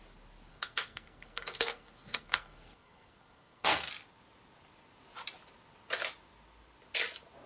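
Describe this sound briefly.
Umarex Legends Cowboy CO2 lever-action rifle being worked by hand: a run of sharp metallic clicks and clinks from the lever action and its shell-ejecting cartridges.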